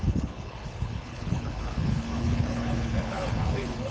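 Outdoor street noise: an uneven low rumble of wind buffeting the microphone, with a steady hum from about two seconds in lasting a second and a half.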